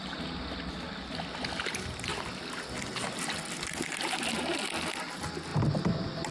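Water lapping against a small aluminium boat over a steady hiss, with scattered light clicks and a few dull knocks near the end.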